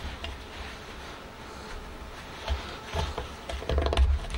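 Screwdriver prying a spring-tensioned C-clip out of its groove in a turbocharger housing: a few short metal scrapes and clicks, loudest about four seconds in, over a low rumble.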